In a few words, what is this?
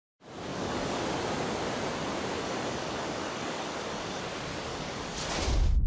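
typewriter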